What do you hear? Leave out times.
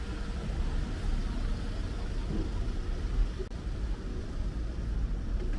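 Steady road traffic on a wet city avenue: a continuous low rumble of car and bus engines and tyres.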